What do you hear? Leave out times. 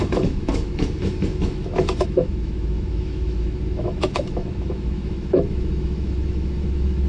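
Ratchet wrench clicking.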